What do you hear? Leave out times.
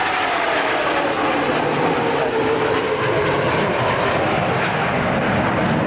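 Kawasaki T-4 jet trainers flying in a four-ship formation, their turbofan engines making a steady rushing jet noise.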